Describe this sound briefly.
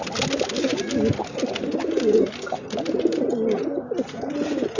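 Andhra high flyer pigeons cooing over and over, several low rising-and-falling coos overlapping one another.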